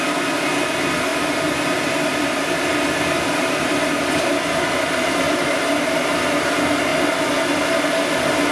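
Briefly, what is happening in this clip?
Pet blow dryer running steadily: a loud, even rush of air with a steady motor hum.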